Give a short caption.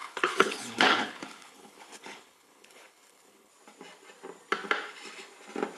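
Small clicks, taps and rubbing of wires and a metal bicycle lamp being handled on a workbench.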